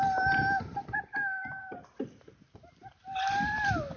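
A person's long, high-pitched calls, two held notes of about a second each and a third near the end that dips in pitch, sounded at dolphins swimming beside the boat.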